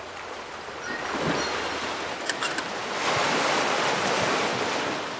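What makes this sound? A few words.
waves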